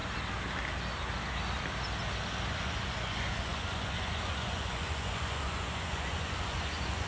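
Steady outdoor background noise: a low, unsteady rumble with an even hiss over it, with no single event standing out.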